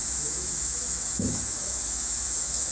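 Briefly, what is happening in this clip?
Grated carrot frying in ghee in a nonstick pan, a steady sizzle.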